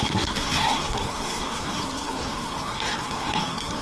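Thick chicken gravy running off a ladle back into a wok, then a steady soft simmering hiss from the pan. A couple of sharp clinks come near the end.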